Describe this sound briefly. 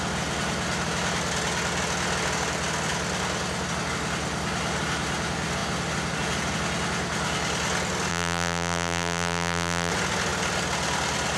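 Briggs & Stratton 20HP Intek V-Twin engine running steadily and evenly just after a rebuild with new pushrods. It is running smoothly, with no sign of a valve-train fault.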